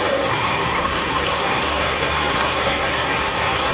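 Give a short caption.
Heavy diesel engine of a large mobile crane running steadily.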